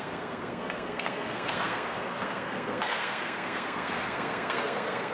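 Ice hockey game sounds in an indoor rink: an even wash of skates on the ice and crowd noise, cut by several sharp clacks of sticks on the puck.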